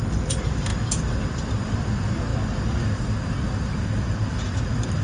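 Steady low rumble heard inside an airliner cabin parked at the gate with the doors closed, with a few faint clicks about half a second and a second in.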